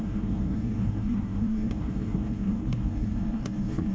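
Steady low background hum with three faint, sharp clicks of graphing-calculator keys being pressed, about two, three and three and a half seconds in.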